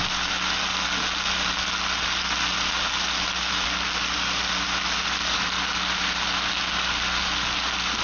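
Food sizzling in a frying pan: a steady hiss, with one sharp click just after the start.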